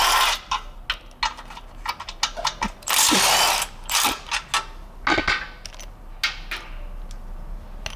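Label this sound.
ratchet wrench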